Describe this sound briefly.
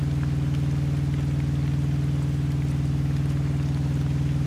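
Steady, unchanging low hum of a semi-truck's idling engine, heard from inside the sleeper cab.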